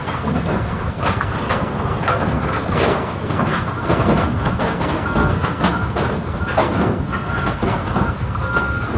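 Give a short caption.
Hydraulic lumber tipper and incline conveyor running, with a constant irregular clatter and knocking of wood pieces sliding out of the tilting basket onto the conveyor, over a steady machine drone with a faint whine.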